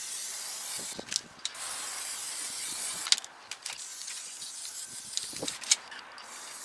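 Aerosol spray paint can hissing as it sprays, stopping about three seconds in, with a few sharp clicks.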